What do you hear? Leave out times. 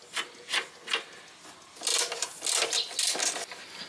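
Ratchet wrench clicking in quick runs while nuts on a motorcycle engine are loosened, with scattered metallic clinks of parts being handled.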